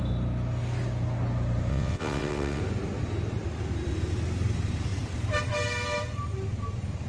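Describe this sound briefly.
Auto-rickshaw engine running steadily, its note shifting a few times as it changes speed.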